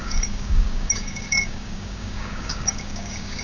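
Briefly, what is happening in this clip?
Small craft embellishments clicking and clinking lightly as they are picked through and handled, in short scattered taps over a faint steady hum.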